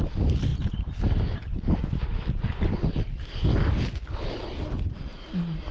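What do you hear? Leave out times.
Irregular rustling, scraping and knocking of a climber's gloved hands and body against the bark and branches of a pine tree, over a low rumble.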